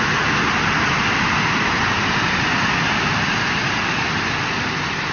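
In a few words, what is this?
stream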